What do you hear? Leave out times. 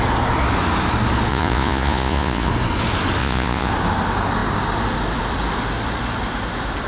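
Road traffic on a wet road: cars and vans passing one after another, each one swelling and fading with tyres hissing on the wet surface.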